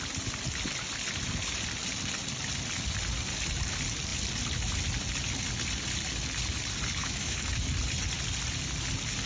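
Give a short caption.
Splash pad fountain jets spraying, with water splashing steadily onto wet paving tiles.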